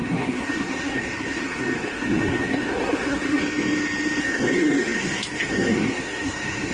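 Daba slitting and rewinding machine running: a steady mechanical hum with a high whine, and a couple of sharp clicks in the second half.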